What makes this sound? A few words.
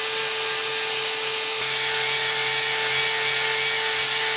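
welder, angle grinder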